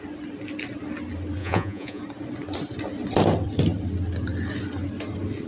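Hard plastic toy animal figures clicking and knocking as they are handled and set down on a table, with plastic wrapping rustling; one sharper knock comes about halfway through.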